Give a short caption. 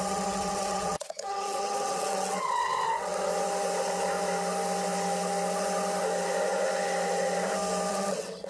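Small metal lathe running with a steady whine from its motor and gear drive, the chuck spinning a metal workpiece.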